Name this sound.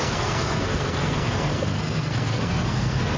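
traffic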